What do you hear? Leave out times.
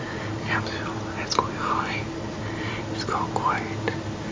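A man whispering close to the microphone, over a steady low hum.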